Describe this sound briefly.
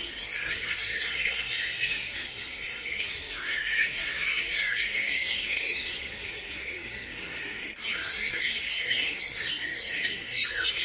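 Birds chirping and singing over a low steady outdoor hiss, as a background ambience.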